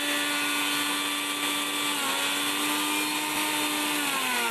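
Miyako electric mixer grinder running empty on its lowest speed, with a steady high motor whine and its stainless-steel jar and blade spinning. Near the end it is switched off and the whine falls steadily in pitch as the motor winds down.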